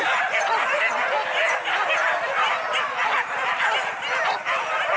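A pack of boar-hunting dogs barking together on the chase: a dense, unbroken chorus of many overlapping voices rising and falling in pitch.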